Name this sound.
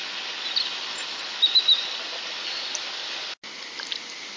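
bird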